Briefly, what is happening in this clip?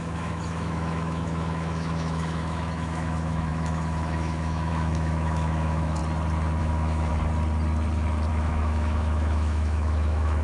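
A steady low engine drone that grows slowly louder.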